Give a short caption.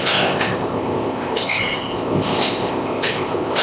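Bakery machinery running.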